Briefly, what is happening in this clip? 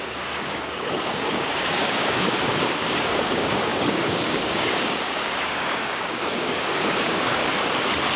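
Small sea waves lapping and breaking on a stony shingle shore.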